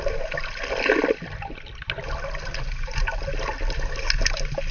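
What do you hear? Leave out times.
Underwater recording: water rushing and gurgling around the submerged camera as a diver swims.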